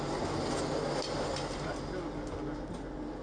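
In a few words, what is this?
diesel locomotive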